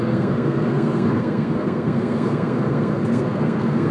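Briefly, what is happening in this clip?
Steady road and engine noise of a car, heard inside its cabin, an even rumble with no change throughout.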